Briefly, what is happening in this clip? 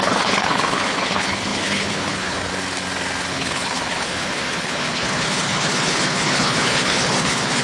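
Helicopter engine and rotor running steadily.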